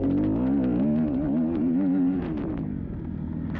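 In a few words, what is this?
motorcycle engine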